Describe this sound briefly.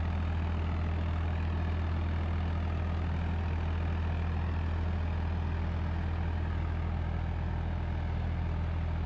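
Swaraj 855 XM tractor's three-cylinder diesel engine running steadily under load while it pulls a disc harrow through tilled soil: a steady low engine hum.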